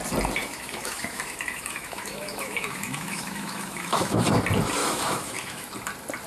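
Water running and splashing as a little is let out of an overfilled inflatable spa tub into a floor drain; briefly louder about four and a half seconds in.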